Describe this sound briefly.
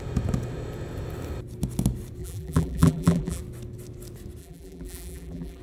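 Gloved fingers pressing and rubbing pastry dough into a fluted metal tart pan, soft handling and scraping noises.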